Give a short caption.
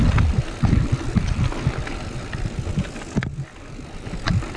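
Mountain bike rolling down a rough, stony dirt track: a steady rumble of tyres on gravel with wind buffeting the microphone, and frequent rattles and knocks from the bike jolting over stones.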